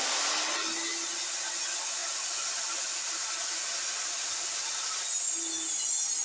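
Sliding-table saw running with a loud, steady sound while its blade cuts through a particleboard panel.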